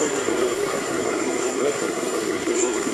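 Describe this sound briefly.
FPEC vacuum paddle blender running.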